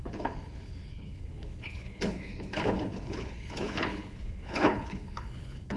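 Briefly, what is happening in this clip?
Sheet-metal panels and the copper evaporator coil of an air handler being handled during disassembly: scattered clanks, taps and short scrapes of metal.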